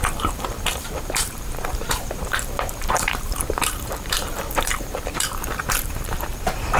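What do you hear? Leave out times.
Close-miked eating sounds: wet chewing and biting of curried meat torn from the bone and eaten by hand, with irregular sharp clicks and crunches and a few louder snaps.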